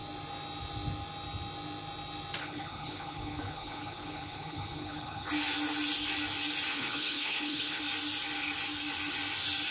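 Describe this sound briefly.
Small motor spindle of a gemstone bead-making machine running with a steady hum while a bit grinds into a sapphire bead, giving a loud high, gritty hiss.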